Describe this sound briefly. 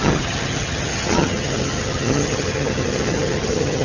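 Steam locomotive No.85 'Merlin', a 4-4-0 compound, pulling away: steam hissing from its open cylinder cocks and exhaust beats that come faster as it gains speed, over a low rumble.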